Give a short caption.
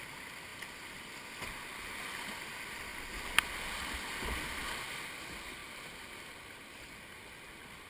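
Whitewater rushing, heard from a kayak.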